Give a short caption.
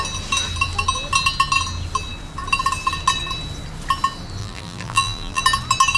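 Bells worn by a small herd of grazing Valais blackneck goats, clinking and ringing irregularly as the goats move and feed.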